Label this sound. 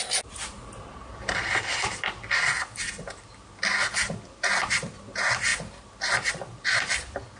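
knife scraping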